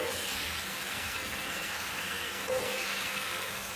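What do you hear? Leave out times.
Potato, brinjal and tomato curry simmering in a frying pan on a gas stove, a steady soft sizzle, with a steel spoon stirring it and lightly knocking against the pan a couple of times.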